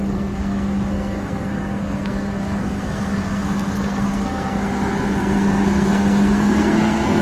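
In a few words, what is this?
rail maintenance vehicle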